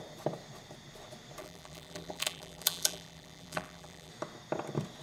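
Screwdriver tightening the small screws on a Yamaha DT80 reed valve block: scattered clicks and knocks of metal on metal, with three sharp ticks close together about halfway through and a few more near the end.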